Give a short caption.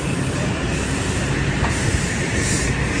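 Metro-North M8 electric multiple-unit train rolling past along the platform with a steady rumble of wheels and motors.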